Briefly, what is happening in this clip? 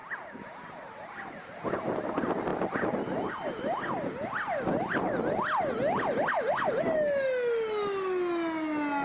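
Emergency-vehicle siren coming closer.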